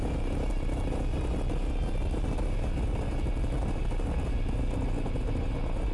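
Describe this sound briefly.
Kawasaki KLR650's single-cylinder engine running at a steady speed, loud and unchanging, over a constant low rumble.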